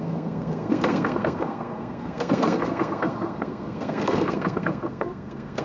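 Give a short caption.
Tecumseh 4.5 HP four-stroke engine on a Lawn-Boy mower being pull-started, cranking over in four pulls with short pauses between, the last one running on a little longer. It does not settle into a steady run: the engine is reluctant to start.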